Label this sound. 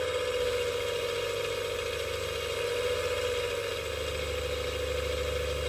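lathe motor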